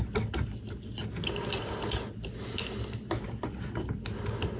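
Irregular small clicks and clacks of an action figure's parts being handled and fitted together, with a few sharper ticks among them.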